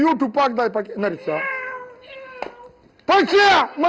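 A man singing a line in a comic, drawn-out voice: quick words, then a held note that slides down, a single click about two and a half seconds in, and a loud wail near the end that rises and falls in pitch.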